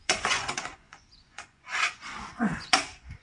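Weapons clashing in medieval sparring with billhook against sword and wooden shield: a series of sharp wooden knocks and clatters, irregularly spaced, the strongest about half a second and about two and a half seconds in.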